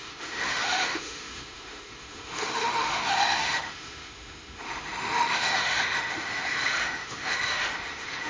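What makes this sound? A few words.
RC car motor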